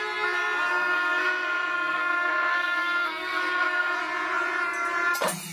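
A row of kombu, the large C-shaped brass horns of Kerala temple ensembles, blowing a long, loud, held chord together. The horns break off suddenly near the end, then sound again.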